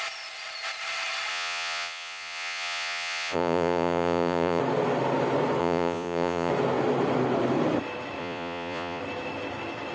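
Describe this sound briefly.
Manual lathe running with a brass banjo bolt spinning in the chuck, and a hand file scraping against its freshly cut threads.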